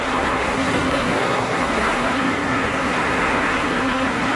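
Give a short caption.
Military truck crane's diesel engine running steadily while it hoists a load.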